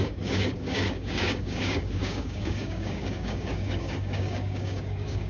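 Rotating car-wash brush scrubbing across the car's side window, heard from inside the car: a rhythmic swish of the bristle strips about twice a second, strongest in the first half and easing off after that, over a steady low hum.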